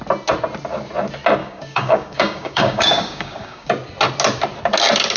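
Ratchet on a long extension and 15 mm socket tightening the tow hook's mounting nuts: short bursts of clicking about twice a second as the handle is swung back and forth, with a quicker run of clicks about five seconds in.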